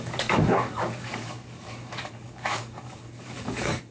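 Soft clothing rustle and a few light scrapes as a Kydex appendix inside-the-waistband holster is slid into the front of a pair of jeans and its heavy-duty plastic clip is pushed over the waistband.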